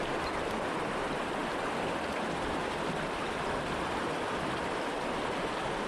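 Steady rush of a shallow creek running over a rocky riffle.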